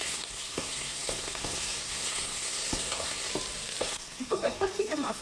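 Sliced onions sizzling in hot oil in a stainless steel pot, stirred with a wooden spatula that knocks and scrapes against the pot. The sizzle drops away suddenly about three and a half seconds in.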